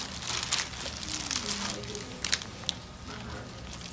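Clear plastic zipper bag crinkling and rustling as laminated cards are handled and pulled out of it, with a few sharp clicks; faint voices talk in the background.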